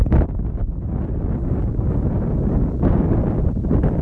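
Wind buffeting a phone's microphone, a loud, uneven low rumble.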